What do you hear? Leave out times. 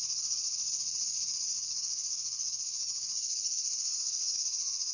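Steady, high-pitched shrill chorus of insects, unbroken and unchanging in level.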